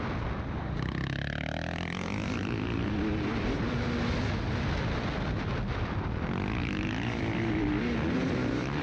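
KTM dirt bike engine revving up and down repeatedly as the rider accelerates and backs off, with heavy wind noise on the helmet camera.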